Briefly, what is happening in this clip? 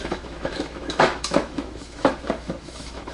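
A SodaStream's plastic housing being handled and turned over on a tabletop: irregular hard plastic clicks, knocks and rattles.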